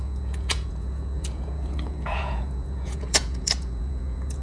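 Close-miked eating sounds as milkfish is eaten by hand: a few sharp wet mouth clicks and lip smacks, with a short breathy sound about two seconds in. A steady low hum lies underneath.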